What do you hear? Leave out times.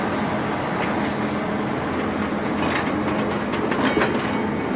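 Passenger train rolling past.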